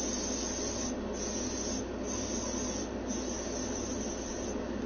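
Canned compressed air hissing in about four blasts of roughly a second each, with brief breaks, stopping near the end: lint and dust being blown off a plastic AR-15 pistol grip during prep for painting.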